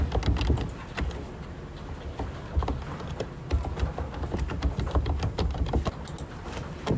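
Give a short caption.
Typing on a computer keyboard: a quick, uneven run of key clicks, with a faint steady hum under the later part.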